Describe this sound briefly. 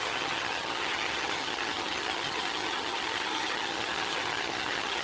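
Electric model trains running on track: a steady rolling rumble of the wheels on the rails with a low motor hum.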